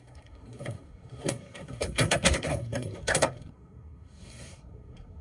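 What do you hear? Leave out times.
Metal clicking and rattling as a metal bed-stiffener bracket and its bolts are handled and fitted against a pickup's bed wall.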